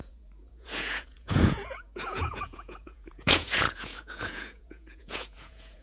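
Short sniffs and sharp breaths close to the microphone, about a dozen coming irregularly over several seconds, over a low steady hum.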